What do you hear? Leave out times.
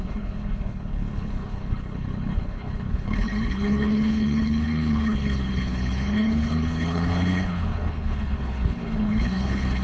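Daihatsu Midget II's small three-cylinder engine heard from inside the cabin while driving with a manual gearbox: the revs climb and fall over and over, and the pitch drops suddenly several times, as at gear changes.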